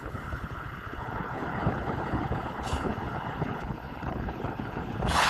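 Heavy dump truck running during unloading, with a short loud hiss of released air about five seconds in.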